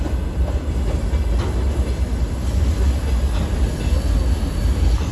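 Freight train of open-top gondola wagons rolling past, its wheels rumbling steadily on the rails.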